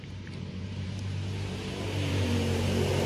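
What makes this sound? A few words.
car engine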